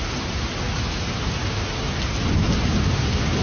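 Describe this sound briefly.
Heavy rain pouring steadily.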